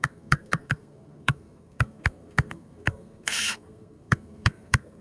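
Pen stylus tip tapping and clicking against a tablet screen while handwriting: irregular sharp clicks, about two or three a second, with one short hiss about three and a half seconds in.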